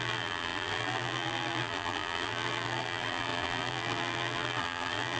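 DJI FPV drone's motors and propellers whining steadily, heard from the drone itself, the pitch dipping and rising slightly a few times with throttle.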